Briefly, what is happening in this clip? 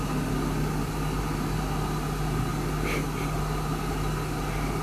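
Steady low electrical hum of room tone.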